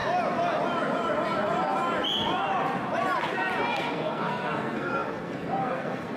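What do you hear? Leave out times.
Spectators' voices in a gym, several people talking and calling out over one another.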